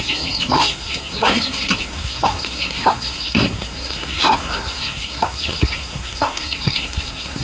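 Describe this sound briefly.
Chickens clucking, with a constant run of short, high falling peeps over the top.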